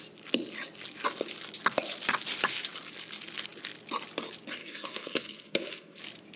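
Metal utensil stirring and mashing flaked fish and mayonnaise in a stainless steel bowl: irregular wet scraping with frequent clicks of the utensil against the bowl.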